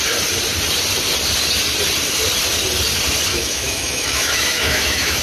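Steady outdoor hiss over a low, uneven rumble, with no distinct events.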